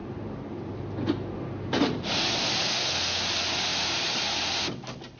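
Laundry steam press hissing loudly for about two and a half seconds, starting a little under halfway through and cutting off sharply, over a steady low machinery hum.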